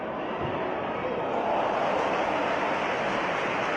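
Stadium crowd noise from a football match, a dense roar of many voices that swells about one and a half seconds in and stays loud.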